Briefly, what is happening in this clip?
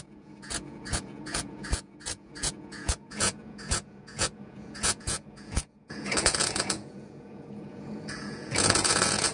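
Metal finishing on the cast housing of an antique meat grinder. Quick scraping strokes come first.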